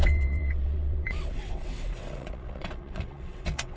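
A car's warning chime beeping, the last beeps in the first second and a half, over a low rumble. Then rustling and a few sharp clicks as the driver's seatbelt is pulled across and buckled.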